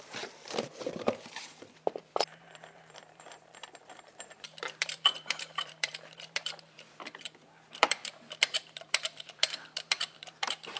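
A bottle jack being worked by hand under the tractor frame, making light metallic clinks and clicks that quicken into a dense, irregular run of clicks in the second half. A low steady hum sits underneath.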